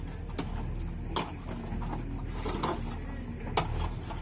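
Hand digging in wet mud and stones: several sharp metallic clanks of a hoe blade and a metal pan striking stone, about a second apart, over a low, steady wash of scraping mud.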